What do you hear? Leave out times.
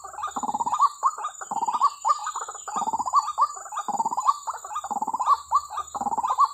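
White-breasted waterhen (ruak-ruak) calls, a harsh call repeated over and over in a steady, unbroken rhythm, with a steady high insect-like whine behind.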